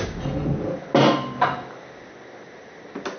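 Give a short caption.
A few sharp clicks and knocks.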